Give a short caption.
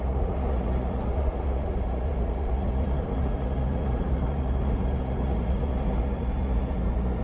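Yamaha Tracer 9 GT's three-cylinder engine running at a steady, even pace at low road speed, with a constant low rumble of wind and road noise over the rider-mounted camera.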